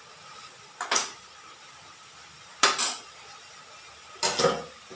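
Metal spatula scraping and knocking against a metal kadai as spinach is stirred: three short clatters about a second and a half apart, the last the loudest.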